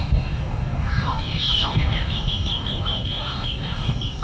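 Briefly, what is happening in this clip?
Several wild birds chirping and calling over one another in quick, rising and falling whistled notes.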